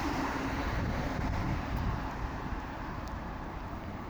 Soundscapes > Urban
20250513 0920 cars phone microphone
atmophere, field, recording